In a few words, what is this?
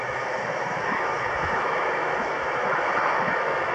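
diesel locomotive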